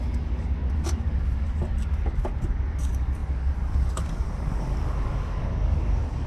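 An H4 halogen bulb being taken out of the back of a car headlight: a handful of sharp clicks and small metal snaps as the connector and the wire retaining clip are worked loose. Underneath is a steady low rumble.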